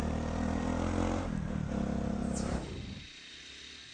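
Motorcycle engine running steadily, heard from the rider's onboard camera. About three seconds in it cuts off abruptly, and only a much fainter engine hum remains.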